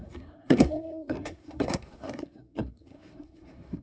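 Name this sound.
handling noise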